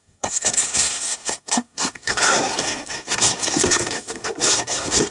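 Hands handling white paperboard packaging: cardboard parts rubbing, scraping and clicking against each other as the inner boxes are shifted and a lid is fitted, starting after a brief pause.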